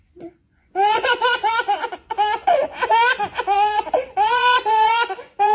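Baby laughing: after a brief quiet start, a long run of quick, high-pitched giggles and squeals, ending on one longer squeal.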